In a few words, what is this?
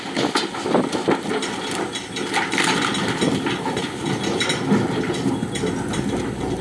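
cattle hooves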